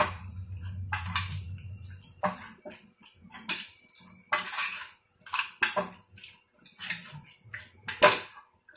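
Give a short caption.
Chicken pieces being squeezed and turned by hand in a yogurt-and-spice marinade in a clear box: irregular wet squelches and taps of the hand against the box.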